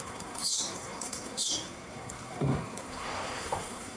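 Blue masked lovebird bathing in a bowl of water: a few short splashes as it dips and flutters its wings, with a duller thump about two and a half seconds in.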